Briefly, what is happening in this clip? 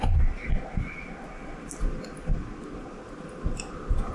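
Irregular soft thumps and clicks as an Australian green tree frog (White's tree frog) shifts and gulps down a lizard on a plastic surface.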